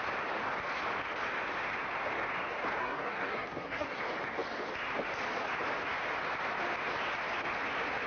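Audience applauding steadily, a dense clapping that dips briefly about three and a half seconds in, welcoming couples as they walk in.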